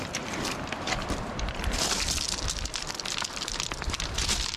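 Footsteps crunching and scraping on loose stones and gravel on a steep scree descent, a dense run of crackling, with wind rumbling on the microphone underneath.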